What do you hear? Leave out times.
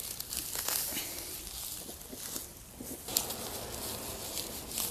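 Gloved hands pulling a shallow-rooted clump of ornamental onion (allium 'Millennium') apart into divisions: faint rustling of the grassy foliage and soft tearing of roots and soil, with scattered small crackles.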